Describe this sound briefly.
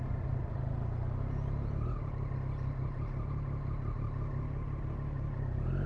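Sport motorcycle engine running.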